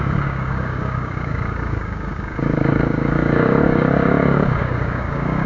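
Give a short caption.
Off-road motorcycle engine revving up and down repeatedly, its pitch rising and falling over and over.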